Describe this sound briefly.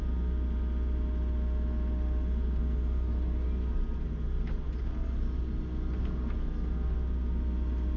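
Volvo excavator's diesel engine running under load with a steady deep drone, heard from inside the cab, with occasional knocks as the bucket digs into the soil.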